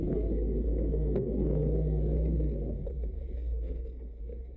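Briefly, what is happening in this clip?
Mercedes G500's V8 engine giving a steady low rumble as the SUV crawls over a rough dirt trail.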